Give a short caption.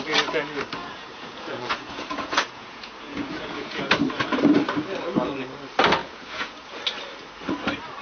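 Heavy wooden mine timbers knocking and thudding as they are handled and laid in place, with several sharp knocks.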